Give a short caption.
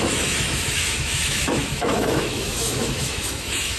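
Metal knocks and rattles from a truck's AC condenser being handled and fitted in front of the radiator: about six separate short clanks, some with a brief ring, over a steady low background rumble.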